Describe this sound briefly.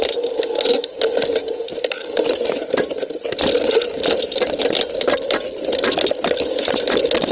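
Mountain bike riding down a rocky trail: constant rattling and clattering of the bike over the rocks, with a steady hum underneath.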